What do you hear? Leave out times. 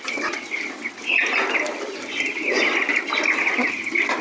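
Piglets eating fruit peels and vegetable scraps, with irregular chewing and rooting noises and a steady high-pitched sound behind them.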